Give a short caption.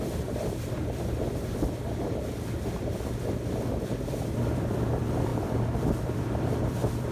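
Motorboat running on open water: a steady low engine hum under wind rushing over the microphone, with a few sharp knocks now and then.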